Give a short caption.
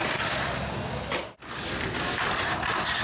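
Tamiya mini 4WD cars running on a plastic race track, making a dense rattling clatter of many quick strokes.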